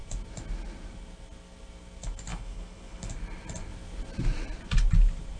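Sparse, faint clicks of a computer mouse and keyboard, with a few louder clicks near the end.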